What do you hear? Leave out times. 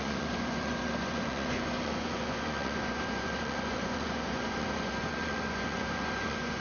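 Rear-loader garbage truck running steadily at the curb.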